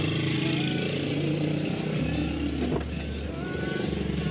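Car engine and road noise heard inside the cabin, a steady low hum.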